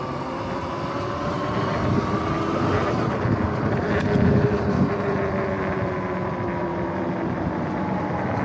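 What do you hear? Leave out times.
Sur-Ron X electric dirt bike riding along: the motor's whine glides up and down in pitch with speed, over a steady rush of wind and tyre noise.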